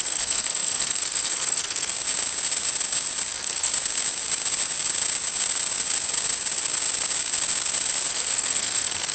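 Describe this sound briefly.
Steady static hiss from an analog FPV video link's audio channel, with a thin high-pitched whine running through it and no motor pitch following the throttle changes.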